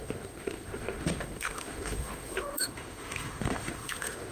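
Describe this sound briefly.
Close-miked chewing of a mouthful of chapati with potato-and-capsicum sabji.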